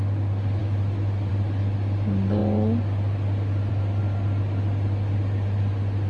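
A steady low hum over a constant background hiss, with one short spoken syllable about two seconds in.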